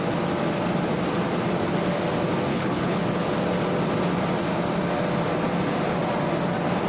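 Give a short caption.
Two-colour plastic roll printing machine running steadily, a dense even mechanical noise with a few faint steady tones through it.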